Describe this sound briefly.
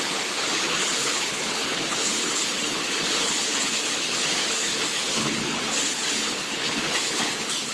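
Automatic wire mesh panel welding machine running: a steady, loud mechanical noise with many faint rapid ticks, as line wires are drawn off coils and welded into mesh.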